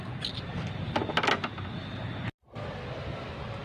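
Light clicks and taps of hands handling the carburetor fittings and wiring on a scooter, over a steady low rumble. The sound drops out briefly about two and a half seconds in.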